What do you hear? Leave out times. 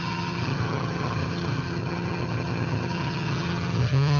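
RC buggy's motor running, heard from a camera mounted on the car.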